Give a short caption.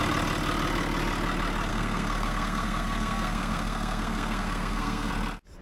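Diesel engine of a Caterpillar D5G XL crawler dozer running steadily, heard up close.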